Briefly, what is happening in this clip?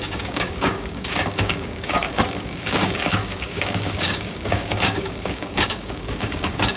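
Bicycle drivetrain turned by hand on a workstand: the chain runs over the chainring and through the Shimano Deore SIS rear derailleur and sprockets with a faint steady hiss, broken by repeated sharp clicks as the indexed gears change.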